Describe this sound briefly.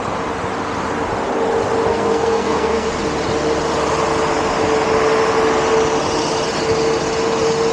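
Steady city traffic noise.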